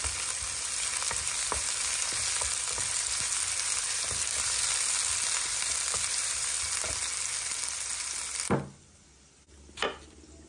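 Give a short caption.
A kitchen knife chopping long green peppers on a wooden cutting board.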